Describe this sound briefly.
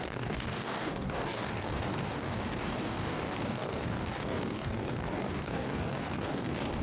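Motorcycle engine running at road speed under heavy wind noise on the microphone.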